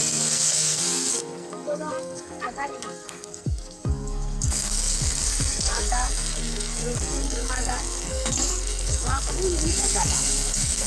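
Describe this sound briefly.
Food frying and sizzling in hot oil in an aluminium wok, with a metal spatula stirring and scraping against the pan in sharp clicks.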